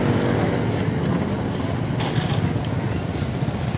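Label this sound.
motorcycle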